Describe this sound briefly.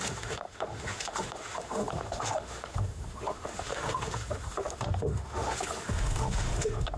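Wind and choppy waves around a small wooden outrigger boat at sea, with water slapping and splashing irregularly.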